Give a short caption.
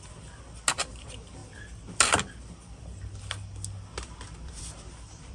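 Zippo lighters being handled: several separate sharp metal clicks.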